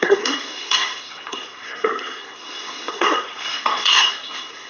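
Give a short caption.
A kitchen utensil scraping and clinking against the metal inner pot of a Cookeo multicooker as cooked rice is scooped out into a colander.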